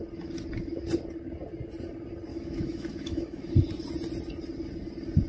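People chewing food, a burger and spaghetti, with small wet mouth clicks and a few soft knocks, over a steady low hum.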